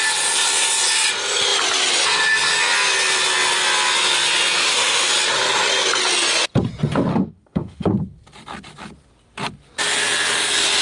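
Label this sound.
hammer, circular saw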